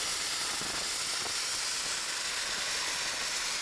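Steam blowing out of a hand-opened valve on a steam pipe, a steady hiss.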